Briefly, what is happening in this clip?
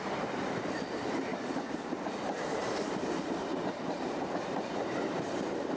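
Stainless steel passenger coaches passing close by on the near track, a steady rush of wheel and rail noise with repeated clicks over the rail joints.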